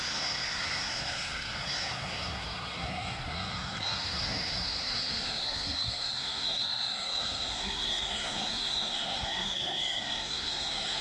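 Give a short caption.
Angle grinder with an M.E. Miller tire-shaving disc, shaving rubber from the lugs of a tractor pulling tire.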